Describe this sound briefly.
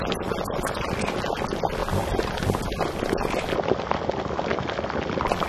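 A thick yellow spiced sauce simmering in a stainless steel pan, bubbling with a steady crackle of many small pops.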